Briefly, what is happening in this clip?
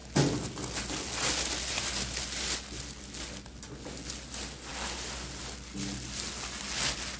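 Thin low-density polyethylene (LDPE) bag crinkling and rustling as it is pulled off a countertop oven.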